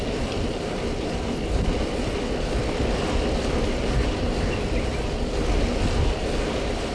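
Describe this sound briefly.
Wind buffeting the microphone of a bicycle riding along a paved track, a steady rushing noise with a low rolling hum beneath it.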